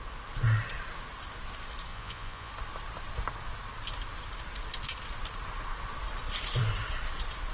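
Metal climbing gear, carabiners and cams on the climber's harness, clinking in a scatter of sharp clicks as he moves up the rock, with two short low sounds about half a second in and near the end.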